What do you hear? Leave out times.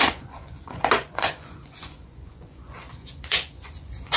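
Plastic clicks and knocks of a Parkside 20 V cordless drill being handled and its battery clicked into place.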